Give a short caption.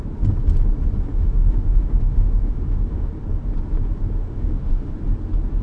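Car being driven on a city road: a steady low rumble of engine and road noise.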